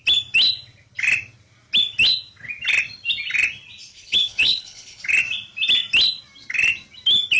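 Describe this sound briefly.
Ruby-throated bulbuls (kutilang emas) calling loudly and busily: a dense, almost unbroken stream of short, sharp chirps and quick warbled phrases, played as a lure call for wild birds of the same kind.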